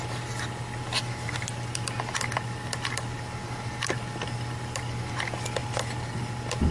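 Handling noise from a handheld camera as it is moved in toward the screen: faint, irregular sharp clicks and ticks, about twenty of them, with a soft thump near the end, over a steady low electrical hum.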